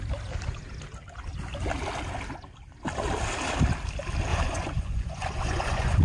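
Water splashing and sloshing as a hooked rohu thrashes at the surface on a single-hook rod and men wade through shallow water. The sound drops out briefly about two and a half seconds in.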